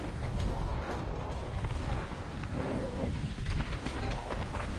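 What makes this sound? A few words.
wind noise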